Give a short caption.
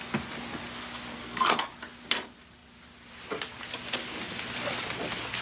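Scattered light clicks and knocks over a faint steady hum.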